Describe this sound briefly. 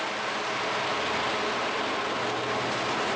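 A freight train passing at speed.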